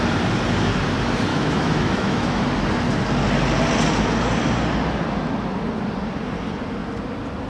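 Road traffic noise: a vehicle's rumble and tyre noise swell to a peak about halfway through, then slowly fade as it moves away.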